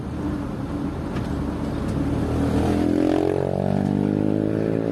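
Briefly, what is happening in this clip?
Isuzu Elf NKR71 truck's four-cylinder diesel engine running steadily, heard from inside the cab.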